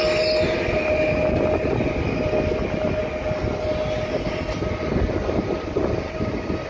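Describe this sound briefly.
Koleje Wielkopolskie EN76 electric multiple unit (PESA Elf) running along the platform.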